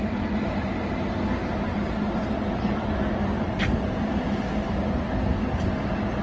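Steady low mechanical rumble with an even hum, like running engines or machinery, and a single short click about three and a half seconds in.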